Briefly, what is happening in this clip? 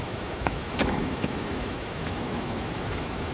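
Crickets chirring in a steady, high, continuous buzz, with a few sharp clicks scattered through.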